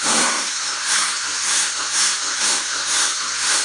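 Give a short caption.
Air blown hard by mouth through a small 3D-printed PLA Tesla turbine: a loud rushing hiss that swells and dips with the breaths.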